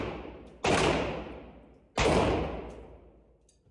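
Gunshots echoing in an indoor shooting range: the tail of one shot is dying away at the start, then two more sharp reports come about a second in and just after two seconds, each ringing out in a long reverberating decay.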